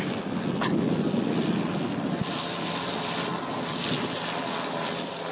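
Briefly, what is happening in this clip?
A Bell 206 JetRanger helicopter flying overhead at a distance, a steady drone of its rotors and turbine engine.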